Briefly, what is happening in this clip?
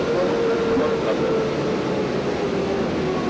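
Sentosa monorail train running, heard from inside the car: a loud steady rumble with a steady motor whine.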